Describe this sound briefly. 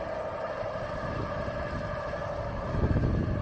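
Heavy lorry's diesel engine running steadily with a constant drone.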